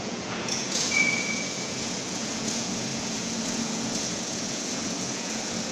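Steady hiss and low hum of running machinery, with a few light clicks about half a second in and a short high beep just after.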